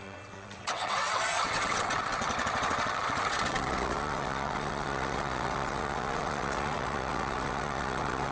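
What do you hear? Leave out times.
The engine of a high-pressure drain-jetting machine starting.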